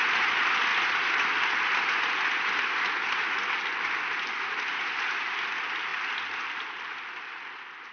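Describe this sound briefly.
Crowd applause.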